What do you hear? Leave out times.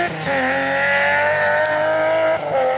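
BMW M3 E36 rally car engine revving hard as the car accelerates away, the pitch climbing through the gears with a short dip at each shift.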